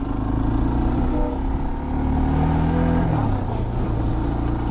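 Vehicle engine running under way, its pitch climbing for a second or so in the middle and then dropping back.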